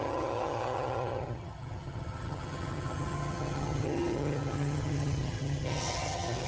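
Freight train's diesel locomotive air horn sounding a multi-note chord: the end of a long blast, a short blast about four seconds in, then another long blast near the end, the pattern of a grade-crossing signal. Under it runs the low, steady rumble of the locomotive's diesel engine, swelling in the middle.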